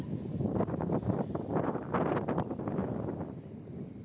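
Wind buffeting a phone's microphone, a loud, gusty rumble that rises and falls and eases off toward the end.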